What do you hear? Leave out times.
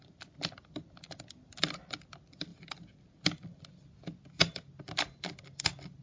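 Small screwdriver clicking and scraping against the screws and clear plastic shell of a Hexbug BattleBots Witch Doctor toy, in quick irregular taps.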